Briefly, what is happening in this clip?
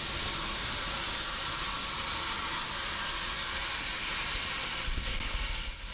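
Steady hissing of steam escaping from beneath the passenger coaches of a steam-hauled vintage train as they roll past, with low rumbling wheel noise.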